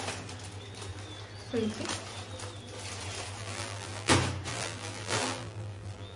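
Plastic noodle packet rustling and being handled, with a single loud thump about two thirds of the way through. Faint bird chirps sound in the background.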